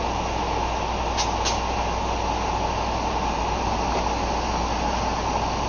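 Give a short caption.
Propane burner firing a thermoelectric generator, running with a steady, unchanging rush heaviest in the low end.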